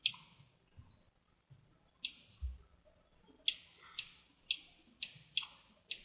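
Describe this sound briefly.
Computer mouse clicking: single sharp clicks.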